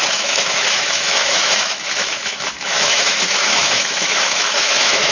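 A package of necklaces crinkling and rustling as it is handled, loudest a little past the middle.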